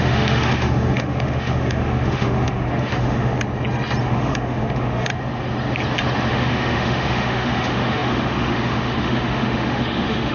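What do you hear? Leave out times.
Passing passenger train running away along the line.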